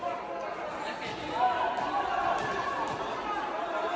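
Indistinct overlapping voices and chatter echoing in a large hall.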